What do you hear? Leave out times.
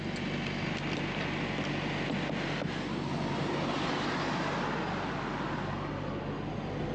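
Semi truck's diesel engine idling steadily, under the rush of passing road traffic.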